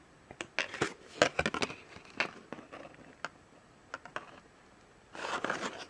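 Hands handling a small plastic keychain charm, its cardboard backing card and a clear plastic bag: a run of sharp clicks and rustles, then about a second of plastic crinkling near the end.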